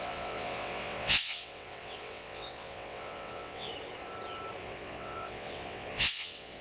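FX Impact air rifle firing .177 pellets at a target 30 yards off: two sharp shots about five seconds apart.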